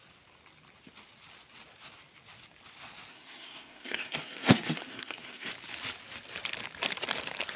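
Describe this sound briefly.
A plastic food bag crinkling as it is handled and opened, with a knife slicing on a cutting board and a few sharp knocks.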